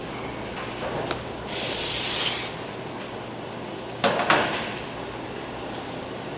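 Handling noise from chocolate-making work: a few sharp knocks and clatter of tools and containers, with a brief scraping hiss about one and a half seconds in, over a steady low hum.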